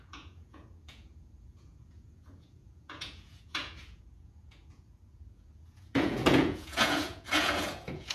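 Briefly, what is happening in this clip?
Old Silent Scott's Deluxe push reel mower, its reel turned by hand in short strokes so the blades scrape along the bed knife: about ten loud scraping strokes after a few faint clicks. This is the scrape left after backlapping and a bed-knife adjustment that still leave the cut not great.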